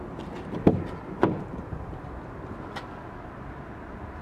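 Rear door of a Land Rover Discovery 3 being opened: two clunks of the handle and latch, about half a second apart, a little over half a second in.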